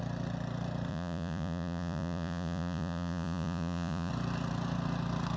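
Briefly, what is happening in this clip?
A walk-behind gasoline snowblower's engine runs steadily and grows louder as it comes closer.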